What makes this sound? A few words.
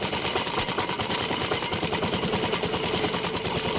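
boat engine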